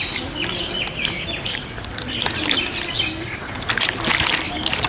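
Live fish thrashing and splashing in a shallow basin of water: a few quick splashes about two and a half seconds in and a louder cluster around four seconds in. Birds chirp in the background.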